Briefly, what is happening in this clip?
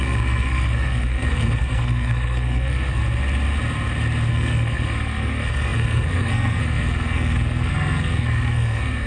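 Air-cooled VW 1835 flat-four engine of a heavy dune buggy running under load over sand, its revs rising and falling, with a heavy low rumble throughout.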